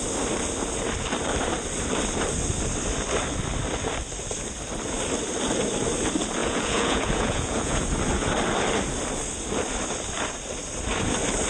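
Wind rushing over a GoPro's microphone while skiing downhill, with the hiss of sliding on packed snow swelling and fading every second or two as the turns go.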